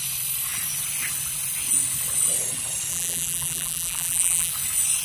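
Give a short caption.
Handheld electric concrete needle vibrator running steadily while compacting freshly poured concrete in a plinth beam: a high motor whine over a low hum, shifting a little in pitch now and then as the poker is worked in and out of the concrete.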